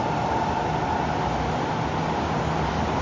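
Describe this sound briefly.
Interior running sound of a Kawasaki Heavy Industries & Kinki Sharyo C151 metro train: steady wheel-and-rail rumble with a strong traction-motor whine that rises slowly in pitch as the train gathers speed.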